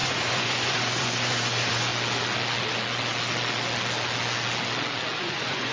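Steady shortwave radio static and hiss from a Retekess V115 receiver tuned to 13710 kHz, with a low hum underneath.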